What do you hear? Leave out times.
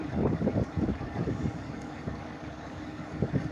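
Heavy diesel earthmoving machinery running at idle.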